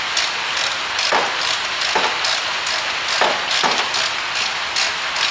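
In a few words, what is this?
ratchet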